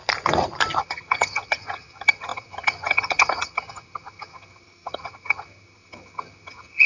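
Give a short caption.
Young macaques chewing and biting steamed broccoli and carrot, in crackly, crunchy runs broken by short pauses.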